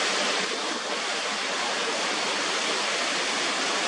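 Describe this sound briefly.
Niagara's Horseshoe Falls pouring over its brink.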